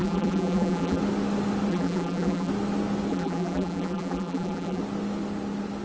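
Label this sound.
hum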